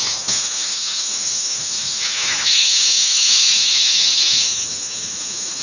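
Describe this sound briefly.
Compressed-air blast gun hissing steadily as it is played over a steel axe head.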